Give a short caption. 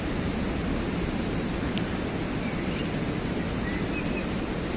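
Rural outdoor ambience: a steady low rushing noise with a few faint bird chirps and two brief high trills.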